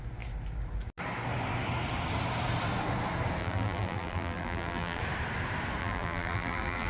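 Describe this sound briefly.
Steady road traffic from a nearby street, with tyres hissing on wet pavement.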